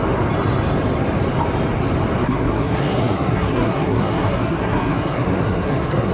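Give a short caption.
Boeing 777-300ER's twin GE90-115B turbofans at takeoff thrust: a steady, deep jet roar as the airliner rotates and climbs away.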